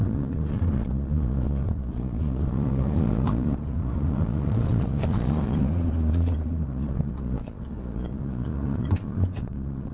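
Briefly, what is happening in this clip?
Car engine and tyre noise heard from inside the moving car, with a steady low rumble whose engine note rises and falls through the bends. Occasional small clicks sit over it.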